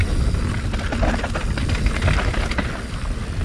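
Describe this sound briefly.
Steel hardtail mountain bike riding over rough, wet trail: tyres hissing and crunching over rock and dirt, with constant clattering and rattling from the bike and a low rumble underneath.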